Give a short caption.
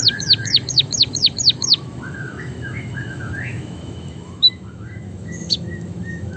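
White-headed munia singing canary-style.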